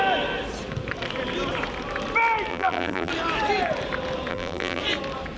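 Football stadium sound: voices shouting from the pitch or stands over steady crowd noise, with a few short knocks.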